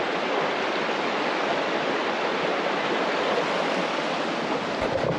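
Steady rush of a river's flowing water, with a few knocks near the end.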